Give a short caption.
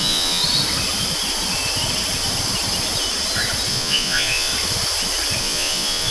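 Outdoor dawn ambience.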